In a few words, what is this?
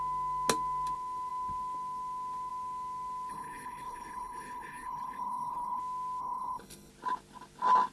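test tone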